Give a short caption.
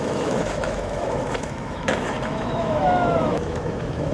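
Skateboard wheels rolling over rough, cracked asphalt, with a few sharp clacks of the board.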